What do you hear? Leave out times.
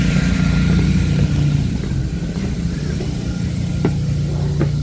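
Steady low mechanical hum.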